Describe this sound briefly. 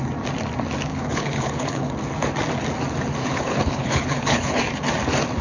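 Plastic poly mailer bag rustling and crinkling as it is handled and opened.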